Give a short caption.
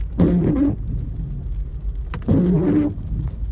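Car driving through flooded, rain-soaked streets, heard from inside the cabin: a steady low rumble.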